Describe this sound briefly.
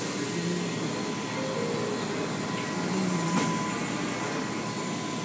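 Automatic car wash running: a steady rush of water spray and wash machinery, with a thin, steady whine underneath.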